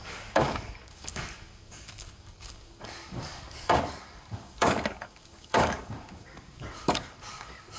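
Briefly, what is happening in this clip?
Sledgehammer striking old wooden deck boards to knock them loose for salvage.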